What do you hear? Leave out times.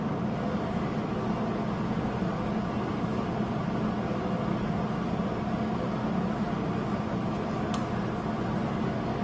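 A steady mechanical hum, like a fan running.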